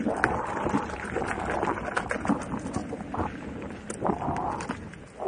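Electric unicycle rolling along a dirt forest trail: its tyre crunching over dirt and twigs, with uneven knocks and rattles as it rides over bumps.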